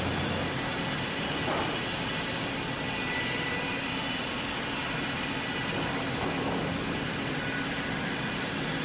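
Sawmill head rig running steadily as the carriage carries a large log through the saw: a continuous mechanical din at an even level.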